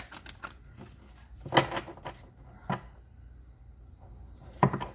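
A deck of tarot cards shuffled and handled by hand over a wooden table: a quick run of card flicks at the start, then a few louder taps and knocks of the deck, the loudest near the end.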